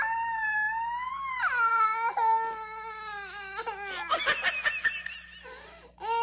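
A toddler crying: a long wail that drops in pitch near its end, then choppy, broken sobbing, then a second long, steady wail near the end.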